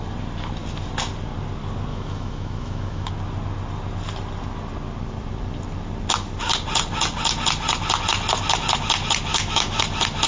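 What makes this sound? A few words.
airsoft gun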